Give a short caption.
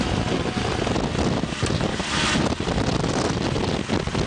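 Wind buffeting the microphone over the running engine of a motorcycle with a sidecar, riding steadily along a rough gravel track.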